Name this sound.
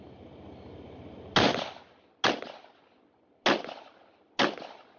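pistol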